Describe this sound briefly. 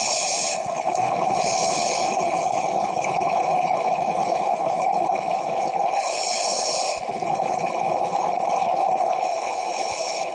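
Scuba diver breathing through a regulator underwater.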